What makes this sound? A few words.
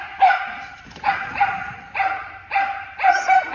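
dog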